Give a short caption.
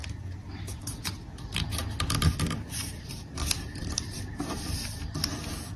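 A sheet of origami paper being folded and creased by hand: scattered soft crinkles, rustles and taps as the fingers press and slide along the folds.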